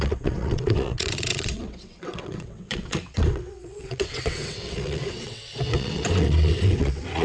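Plastic toys handled and pushed across a floor close to the microphone: clicks, knocks and rubbing, with heavy thuds near the end.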